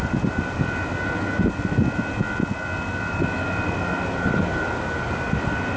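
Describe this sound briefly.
Wind buffeting the microphone in irregular low thumps and rumbles, over a steady high-pitched whine of several tones.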